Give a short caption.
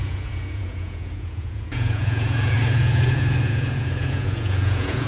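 A steady low rumble.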